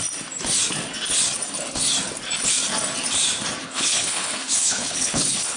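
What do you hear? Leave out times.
Gloved punches and kicks landing on a long leather banana bag: a few strikes, a short lull.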